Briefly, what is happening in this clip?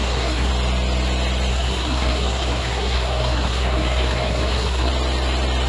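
Diesel tractor engines held at high throttle, straining under load as two hitched tractors pull against each other. Their note runs steady.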